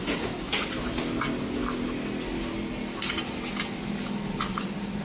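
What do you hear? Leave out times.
Scattered light clicks and knocks of hard plastic and metal as a red plastic terminal box cover is pressed onto an electric water pump motor's aluminium housing and its cable is handled.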